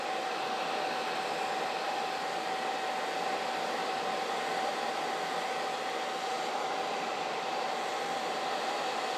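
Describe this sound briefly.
Hand-held hair dryer running steadily: a rushing blow with a steady high whine.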